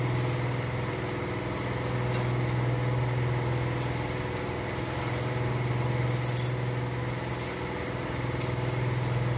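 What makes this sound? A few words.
machine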